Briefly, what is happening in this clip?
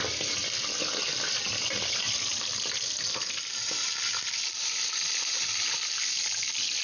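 Boneless milkfish fillets frying in hot oil in a wok: a steady sizzle with scattered spattering pops, the fish 'fighting back' in the oil.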